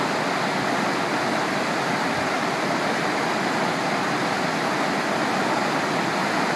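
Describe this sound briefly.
Small waterfall and rapids rushing steadily into a rocky pool.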